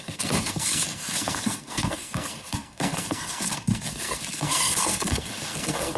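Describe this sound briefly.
Cardboard shipping box being torn and pulled open by hand: irregular rustling and scraping of the flaps, with many sharp knocks and clicks.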